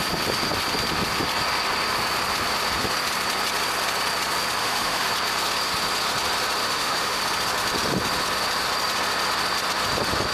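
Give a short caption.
Gasoline engine of a cart-mounted pressure washer running steadily, with a steady high whine.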